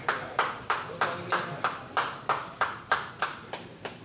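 Rhythmic hand clapping, evenly timed at about three claps a second, growing weaker near the end.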